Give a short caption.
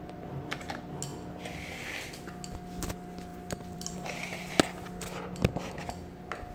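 Scattered clicks and knocks of kitchen containers and dishes being handled on a countertop.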